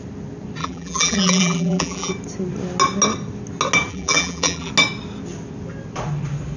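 Metal spoon stirring chunks of avocado in a ceramic bowl, scraping and then striking the bowl's side in a string of about ten sharp ringing clinks, which stop about five seconds in.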